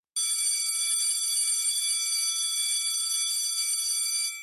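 Electric bell ringing continuously for about four seconds as a loud, steady, rattling ring. It stops near the end, and its gong keeps ringing faintly for a moment.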